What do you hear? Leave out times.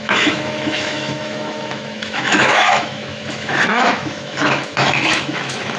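A spoon scraping and stirring thick, sticky tamarind-jaggery paste around a kadai in irregular strokes, keeping the thickening candy pulp from catching on the bottom. A faint steady hum runs underneath.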